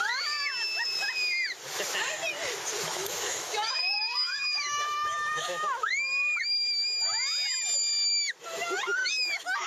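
Whitewater rushing and splashing against a rapids-ride raft, heaviest about two to four seconds in, with riders letting out several long, high screams and shrieks over it.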